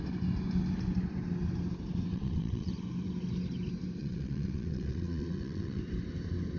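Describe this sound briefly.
Tracked rice combine harvester running steadily as it harvests, its engine a constant, unchanging drone.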